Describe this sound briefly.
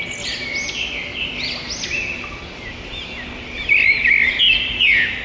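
Small birds chirping and twittering.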